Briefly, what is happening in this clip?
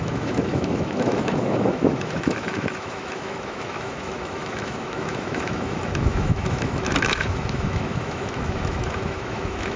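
Wind buffeting the microphone and bicycle tyres rolling on asphalt as a bike is ridden along a street.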